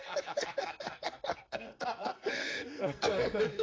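Men laughing, in quick repeated bursts of voice.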